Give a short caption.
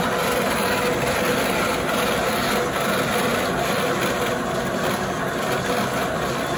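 A few sharp knocks.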